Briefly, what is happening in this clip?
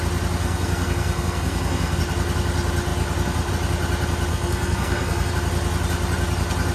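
Homebuilt sawmill's engine running steadily, with a few sharp knocks.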